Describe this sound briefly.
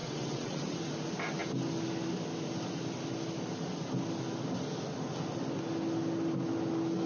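Beef pieces and soy sauce sizzling in a frying pan as they are stirred with a wooden spatula: a steady hiss with a few light knocks of the spatula on the pan, over a steady low hum.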